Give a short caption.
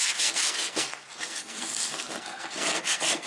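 Brisk back-and-forth rubbing of a small pad over a paper stencil on a wooden painting board, working pigment through the cut-out circle.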